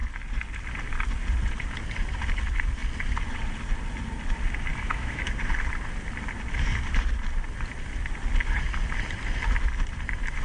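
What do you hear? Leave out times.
Mountain bike ridden over a dirt and gravel track: steady wind buffeting on the microphone, with the tyres rolling over the rough ground and the bike rattling.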